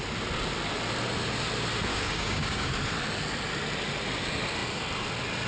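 Steady wind and rain noise, with the low rumble of a car passing along the wet road through the middle.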